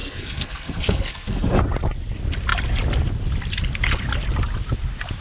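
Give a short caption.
Hands splashing and rummaging in shallow, muddy rock-pool water in irregular bursts, over a steady low rumble of wind on the microphone.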